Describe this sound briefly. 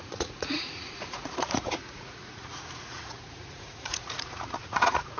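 Handling noise.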